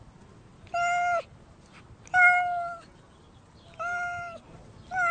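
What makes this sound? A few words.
cat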